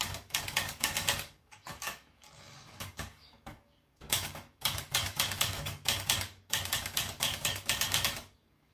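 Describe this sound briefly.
Underwood 315 portable manual typewriter being typed on.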